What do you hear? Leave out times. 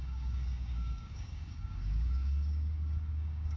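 Heavy diesel engine rumble from a dump truck and a crawler dozer at work, with a reversing alarm beeping in a steady repeating pattern.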